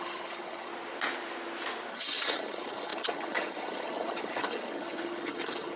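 Handling noise from a handheld phone: scattered faint rustles and sharp clicks, the loudest a rustle about two seconds in and a click about a second later, over a faint steady hum.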